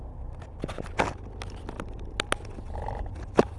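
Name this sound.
car interior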